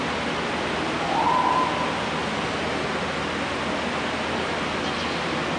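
Steady background hiss with a single short hoot-like tone about one and a half seconds in.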